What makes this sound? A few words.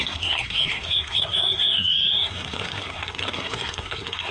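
running water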